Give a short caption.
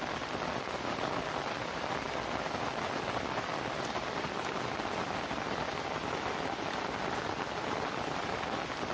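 Steady rain falling on a thatched roof of dried lontar palm leaves, a dense, even hiss of drops that holds constant throughout, with no thunder.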